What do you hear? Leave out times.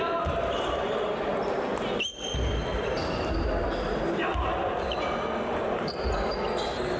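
Table tennis balls clicking off tables and bats, with many short pings at irregular intervals from the near rally and neighbouring tables. They sound over a steady murmur of voices, echoing in a large sports hall.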